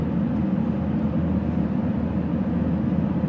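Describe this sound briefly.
A steady low background hum, with a few light metallic clicks as a bronze bushing is worked by hand into a cast-iron motor end bell.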